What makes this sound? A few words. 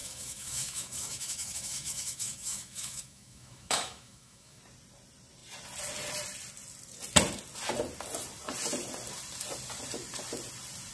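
frying paratha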